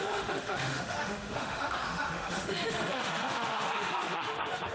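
Studio audience laughing and snickering, many voices overlapping in a steady stream.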